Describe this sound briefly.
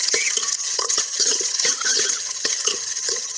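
Sliced onions and green chillies frying in hot oil in a metal pot, sizzling, while a metal ladle stirs and scrapes against the pot in quick strokes.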